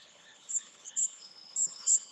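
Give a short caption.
Morning chorus of small songbirds, high chirps and trills throughout.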